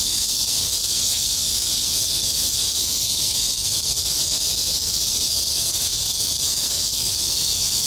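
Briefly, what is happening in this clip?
A steady chorus of summer insects.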